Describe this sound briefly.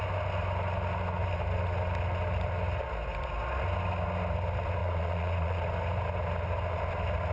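Honda CBR1000RR Fireblade's inline-four engine running at a steady cruise, with wind rushing over the microphone and road noise.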